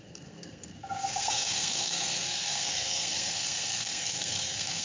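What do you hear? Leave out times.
Diced bell peppers and onion sizzling in hot butter in a nonstick frying pan.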